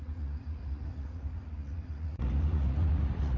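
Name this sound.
construction machinery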